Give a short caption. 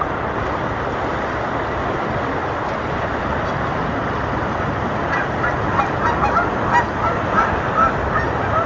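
Creek water running steadily over the riverbed.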